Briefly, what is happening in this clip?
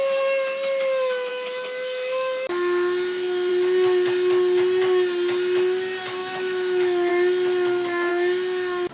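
Makita orbital finishing sander with a rectangular pad running on a solid-wood tabletop, a loud, steady motor whine.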